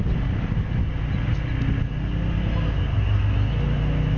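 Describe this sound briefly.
Wind rumbling on the microphone, with an engine running nearby whose pitch wavers.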